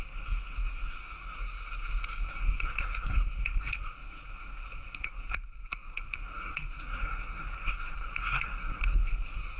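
Mountain bike ridden fast down a rough dirt trail: a steady low wind-and-terrain rumble on the mount-mounted camera with frequent sharp clicks and rattles from the bike over bumps and rocks. A faint steady high whir runs underneath and drops out briefly about five and a half seconds in.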